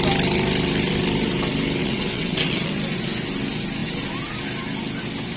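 A steady engine-like drone with a low hum, slowly growing quieter, with one faint click a little under halfway through.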